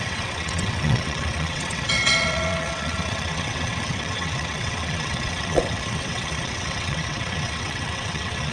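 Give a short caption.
Heavy diesel machinery running steadily: a tracked JCB excavator working beside idling tipper trucks. A few knocks sound over the hum.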